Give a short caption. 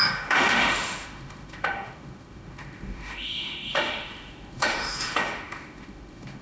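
Handling noise from a portable gas stove's plastic base: scattered clicks, taps and knocks as a hose connector is fitted onto the stove's gas inlet port.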